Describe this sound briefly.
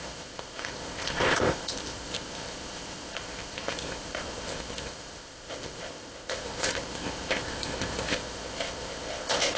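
Scissors snipping at the seal of a cardboard lens box while the box is handled.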